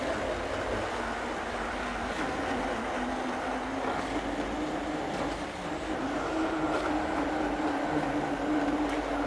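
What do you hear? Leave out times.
Electric hand blender running inside a glass bottle, a steady whirring motor noise.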